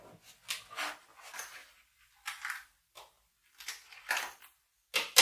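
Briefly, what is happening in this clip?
Stationery handled on a desk: a leather pen case being opened and its contents set out. Irregular taps, clicks and rustles.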